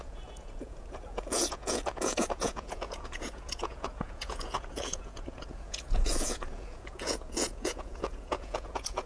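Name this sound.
eating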